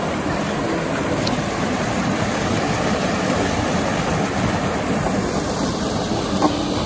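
Stream water rushing steadily over rocks.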